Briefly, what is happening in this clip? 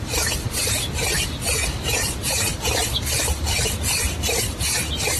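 Hand drill friction fire: a mullein spindle spun back and forth between the palms, its tip grinding in the notch of a yucca hearth board with a dry, scratchy rub on every stroke.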